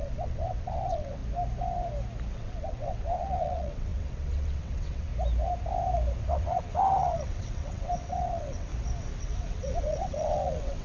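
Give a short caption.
Doves cooing: a long run of short, rapid, repeated coos with a couple of brief pauses. A steady low rumble runs underneath.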